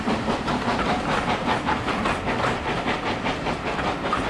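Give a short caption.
GWR Manor-class 4-6-0 steam locomotive 7827 Lydham Manor working a passenger train.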